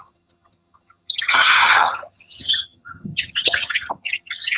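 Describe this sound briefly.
A hand swishing and splashing in lake water at the side of a kayak, rinsing off after handling a pike.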